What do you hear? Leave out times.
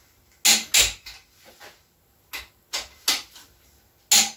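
Click-type torque wrench clicking off at its set torque while cylinder head bolts are checked.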